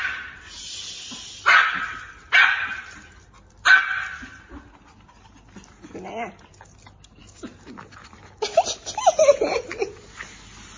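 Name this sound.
dog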